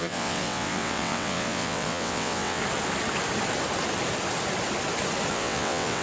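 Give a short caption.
Small mountain stream cascading over rocks close by: a steady rush of running water.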